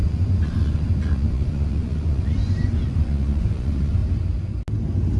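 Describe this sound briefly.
Steady low rumble of an Airbus A380 in flight, heard from inside the economy cabin: engine and airflow noise.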